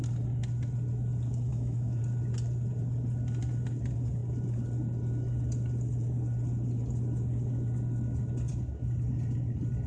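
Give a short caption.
Steady low drone of an airliner's engines and rushing air heard inside the cabin as the plane climbs after takeoff.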